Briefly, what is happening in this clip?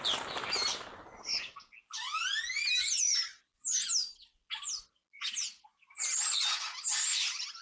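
European starlings calling.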